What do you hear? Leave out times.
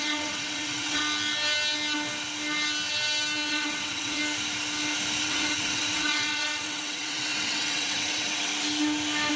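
CNC router spindle running with a steady whine while its V-bit carves grooves into a wooden board, the rasp of the cut running under the tone.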